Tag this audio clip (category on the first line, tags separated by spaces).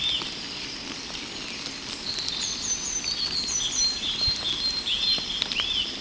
Soundscapes > Nature
sound-installation Dendrophone natural-soundscape field-recording raspberry-pi phenological-recording data-to-sound weather-data alice-holt-forest nature soundscape modified-soundscape artistic-intervention